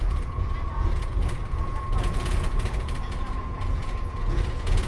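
Interior of a moving Dennis Trident Optare Olympus double-decker bus: a deep engine and road rumble, with rattling and clicking from the body panels and fittings, thickest about two to three seconds in. A steady high whine rides over it and stops near the end.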